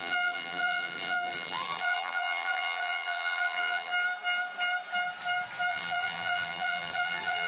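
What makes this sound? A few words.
horn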